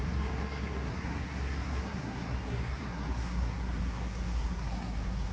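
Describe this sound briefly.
Steady low rumble of road traffic with an engine hum, under a faint even hiss.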